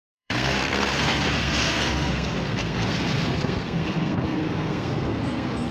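Steady road and engine noise of a moving vehicle in street traffic, with wind on the microphone. The sound cuts out completely for about half a second near the start.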